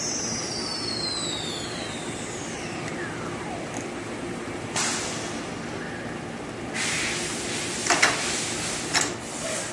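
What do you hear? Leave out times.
Machine-shop lathe running steadily with a Hall collet chuck on the spindle.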